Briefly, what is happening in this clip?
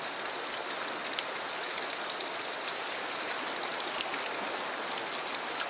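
Fast river current rushing and churning over rocks as white water, a steady hiss with a few faint ticks.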